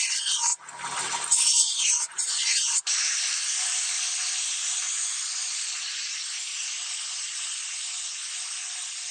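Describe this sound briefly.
Rasping strokes of a thin metal strip pressed against a running bench belt sander, broken by short pauses.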